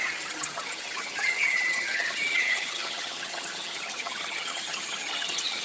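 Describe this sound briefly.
Water trickling steadily, with short chirping calls scattered through it now and then.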